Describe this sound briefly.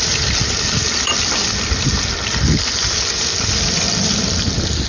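Largemouth bass nuggets deep-frying in hot oil, a steady bubbling sizzle.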